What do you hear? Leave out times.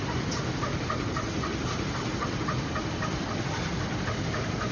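High-speed side-gusset vest bag making machine running: a loud, steady mechanical drone with a faint hiss and a regular fast ticking over it.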